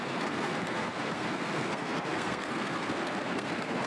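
Crowd of spectators beating inflatable thunderstick balloons together, a loud, dense, steady clatter.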